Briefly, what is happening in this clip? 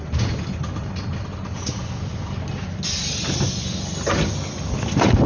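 Bus engine and drivetrain running under way, heard from inside the passenger saloon: a steady low drone with the deep note of a burst exhaust, and scattered knocks and rattles from the bodywork.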